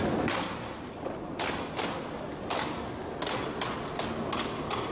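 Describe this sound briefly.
Drill team's rifles being slapped and struck in unison during an armed drill routine.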